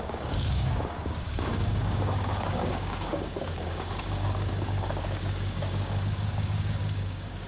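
1977 Chevrolet C10 pickup's engine surging twice briefly, then running steadily as the truck backs out of the garage. It quietens near the end.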